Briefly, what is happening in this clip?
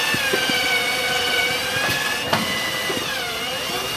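Cordless drill-driver motor whirring steadily as it backs a screw out of a wooden board.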